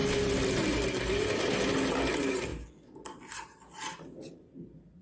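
Sewing machine running steadily for about three seconds as it stitches a seam through cloth, then stopping. A few faint short snips and rustles follow as tailoring scissors trim the thread and fabric.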